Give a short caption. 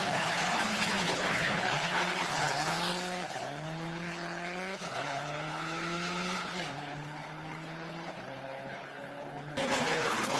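Rally car engine revving hard.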